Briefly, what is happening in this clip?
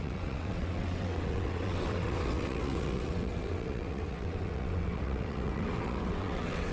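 Street traffic at a city intersection: the engines of a truck, cars and motor scooters running, with a steady low rumble.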